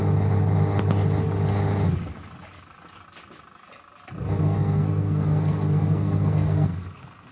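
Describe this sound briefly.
Panasonic NA-W77FCW1 twin-tub washing machine's wash motor and pulsator running in on-off wash strokes.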